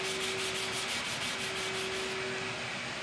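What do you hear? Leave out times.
Hand-sanding the lacquered finish of a guitar neck with sandpaper, in steady back-and-forth strokes.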